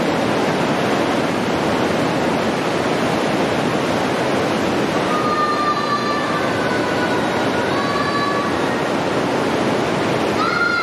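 Loud, steady rush of a mountain stream cascading through a narrow rock gorge. From about halfway through, a few short, high, gliding pitched calls sound over the water.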